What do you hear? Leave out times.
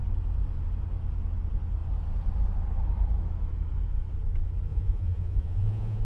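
A 1966 Plymouth Barracuda Formula S's 273 V8 runs as a steady low rumble while the car creeps into the shop.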